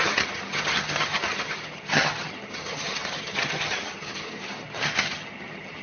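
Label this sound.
leaves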